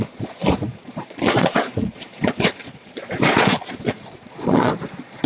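Bubble wrap crinkling and rustling in irregular bursts as hands unwrap a framed item from it.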